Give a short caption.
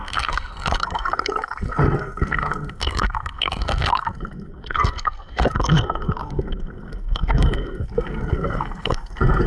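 Water sloshing and gurgling around a submerged microphone, with irregular splashes and knocks from swimming near the surface.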